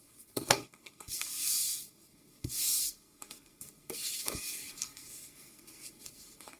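A snip of small craft scissors through cardstock, then cardstock sliding and rustling as it is handled and pressed down, with a few light knocks.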